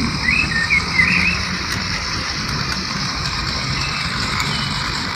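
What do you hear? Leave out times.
H0 model diesel shunting locomotive running along Märklin metal track with a boxcar in tow, its small electric motor, fed by a powerbank in the wagon rather than from the rails, giving a steady faint whirr with the rolling of the wheels.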